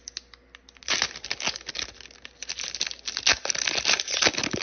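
Foil Magic: The Gathering booster pack wrapper crinkling and tearing as it is ripped open by hand. The dense run of crackles starts about a second in.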